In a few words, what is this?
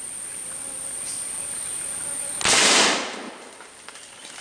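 gun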